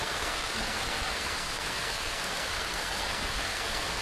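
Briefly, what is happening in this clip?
Heavy tropical monsoon rain pouring steadily, a dense hiss of drops with many small close patters.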